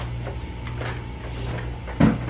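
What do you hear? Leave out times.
A plastic tub of sidewalk chalk handled and put back among toys.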